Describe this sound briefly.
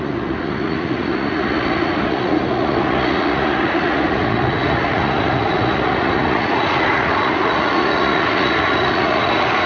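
Boeing 747-400 freighter taxiing past, its four GE CF6-80C2 turbofans running at low thrust with a steady roar and a high, steady turbine whine.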